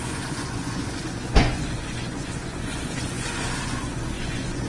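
Steady hiss and low rumble of crabs steaming in a lidded steamer pot on the stove, with a single sharp knock about one and a half seconds in.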